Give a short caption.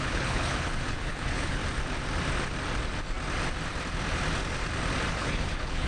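Massey Ferguson tractor engine running steadily at low revs, a low even drone.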